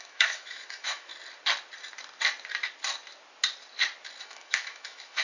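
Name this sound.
scissors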